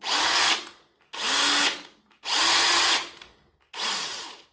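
Bosch GSB18V-21 18 V cordless combi drill's brushed motor run in four short bursts on the trigger, each spinning down when released, the last one shorter and weaker. It is the drill's fault of not running right, which the owner first suspects is down to worn carbon brushes.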